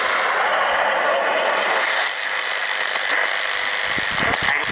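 Sangean ATS-505 shortwave radio giving out steady hissing static from its speaker while tuned in the 31-metre band, with no station coming through. A few soft knocks come near the end as the tuning knob is handled.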